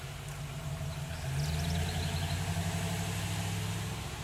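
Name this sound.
car engine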